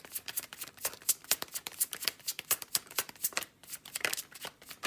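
A tarot deck being shuffled by hand: a dense, irregular run of quick card clicks and slaps, easing off briefly about three and a half seconds in.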